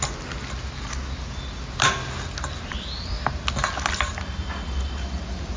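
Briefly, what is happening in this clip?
Raw chicken pieces being handled in a stainless steel bowl: soft wet squelches with scattered clicks and knocks.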